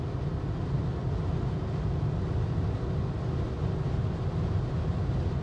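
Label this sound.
car interior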